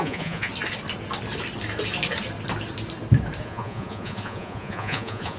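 Water splashing and dripping close by, many small splashes and drips scattered through, with one dull thump about halfway through.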